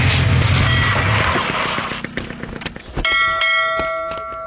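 A motorcycle engine runs and fades away over the first second and a half. About three seconds in, a temple bell is struck twice in quick succession and rings on with a sustained tone.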